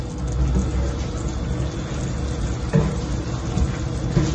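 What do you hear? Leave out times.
Wooden spatula stirring freshly added rice through the seafood and juices in a paella pan as it fries briefly: a wet sizzle with a few soft knocks of the spatula against the pan.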